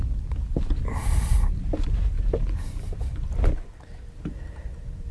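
Wind buffeting the microphone as a low, uneven rumble, with scattered knocks and a brief rushing hiss about a second in; the sound drops away abruptly near four seconds.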